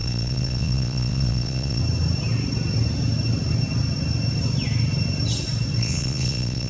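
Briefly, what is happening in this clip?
Forest insects droning, a steady high-pitched whine, over a low rumble.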